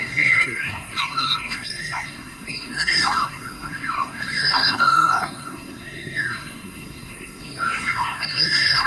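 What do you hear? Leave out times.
Black-naped oriole (kepodang) calling.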